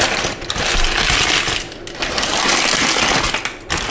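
A papillote of baking paper being pulled open and unfolded by hand, the paper crinkling and crackling in a few spells with short pauses between them.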